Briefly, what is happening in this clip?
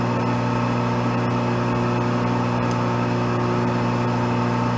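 Steady low machine hum, even and unchanging throughout, with a few faint light metal ticks.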